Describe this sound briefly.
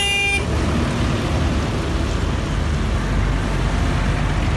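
Farm tractors driving past in a convoy, their engines rumbling, with horns honking.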